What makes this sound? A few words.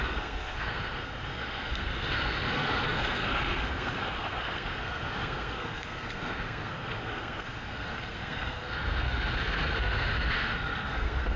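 wind noise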